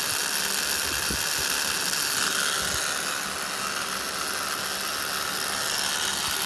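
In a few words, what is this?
tattoo machine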